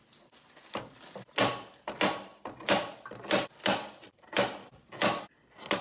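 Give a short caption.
Chef's knife chopping carrots on a white plastic cutting board. There are a few light cuts.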